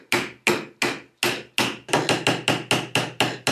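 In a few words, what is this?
hammer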